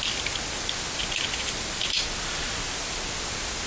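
A few faint computer keyboard keystrokes, with one sharper key press about two seconds in.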